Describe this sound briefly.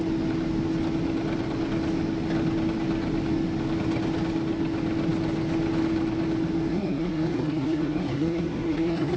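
Cabin noise of a Boeing 777-200ER taxiing under its twin jet engines at low power: a steady hum with one strong, unchanging tone over a constant rush.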